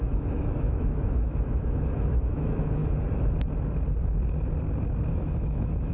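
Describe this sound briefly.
Steady in-cabin road and engine noise of a Jeep driving at highway speed with a travel trailer in tow, dominated by a low rumble.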